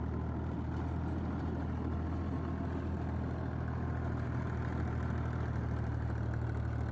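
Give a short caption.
Fiat 480 tractor's three-cylinder diesel engine running steadily under load while it drives a rear-mounted rotary tiller through the soil.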